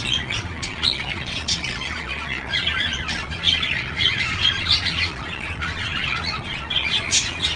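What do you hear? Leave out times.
A flock of budgerigars chattering continuously, a dense mix of warbling and many short, sharp calls.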